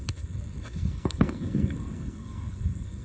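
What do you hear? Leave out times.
Aerial fireworks shells bursting at a distance.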